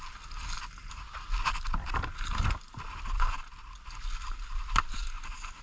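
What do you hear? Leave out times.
Footsteps crunching and rustling through dry leaf litter and twigs on a forest floor, in an uneven walking rhythm, over a low rumble from the handheld camera being carried.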